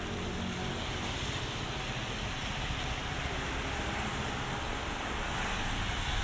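Road traffic rumbling steadily along a wet town street in the rain, with a hiss over a low rumble. The traffic swells louder about six seconds in.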